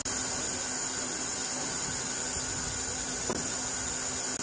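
Steady loud hiss of escaping steam from a standing DR class 35 steam locomotive.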